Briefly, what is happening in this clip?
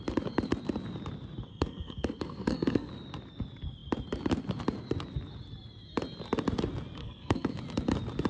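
Aerial firework shells bursting in rapid succession: a continuous run of booms and crackling with hardly a gap, several heavier bursts standing out.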